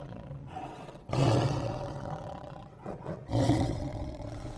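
Lion roaring twice, once about a second in and again about three and a half seconds in, each roar fading away.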